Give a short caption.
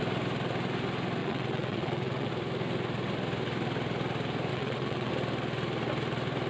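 Engine-powered mobile corn sheller running steadily under load as whole cobs are fed into its hopper and shelled: a loud, even mechanical din over a low engine hum.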